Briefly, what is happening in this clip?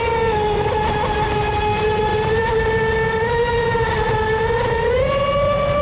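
Leopard 4082 2000kv brushless motor in an RC speedboat whining at speed.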